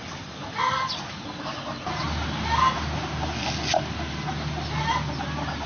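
Chickens clucking, short calls every couple of seconds. About four seconds in comes one sharp knock as a cleaver chops through an onion onto a wooden board, and from about two seconds in there is a low steady hum.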